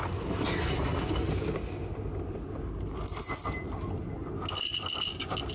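A metal bin and its lid clinking and scraping against each other, with a short burst of metallic ringing about two and a half seconds in and a longer one near the end, after a rustle of handling at the start.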